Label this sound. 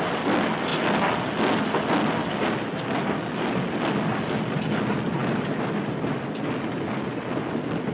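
train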